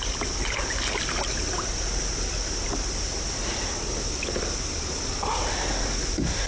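A hooked bass being swung from the water into a kayak: faint scattered splashes, knocks and handling clicks over a steady low rumble and hiss. A few short louder sounds come near the end.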